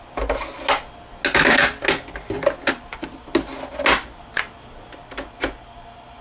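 Mechanical clicks and clunks from a Panasonic RS-270US cassette deck's piano-key transport buttons, eject and cassette door as the cassette is taken out. It is a run of sharp, separate clicks over about five seconds, with the loudest clunk about three and a half seconds in.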